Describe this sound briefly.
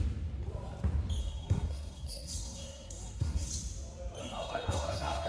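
A basketball being dribbled on a wooden gym floor, repeated bouncing thuds echoing in a large indoor sports hall, with players calling out to each other.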